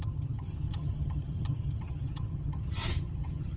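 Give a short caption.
Car engine and wet-road tyre noise heard from inside the cabin while driving in rain: a steady low rumble.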